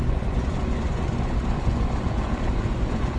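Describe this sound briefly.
Diamond DA40 light aircraft's engine and propeller running steadily at low power, heard inside the cockpit as the plane rolls out and taxis after landing.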